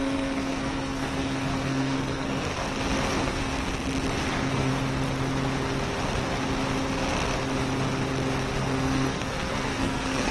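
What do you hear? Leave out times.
E-flite Apprentice's electric motor and propeller running at a steady high pitch, heard from a camera on the plane over constant wind rush.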